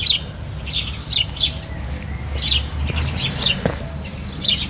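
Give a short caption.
Garden birds chirping.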